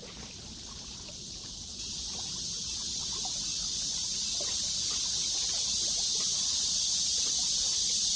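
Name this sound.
hiss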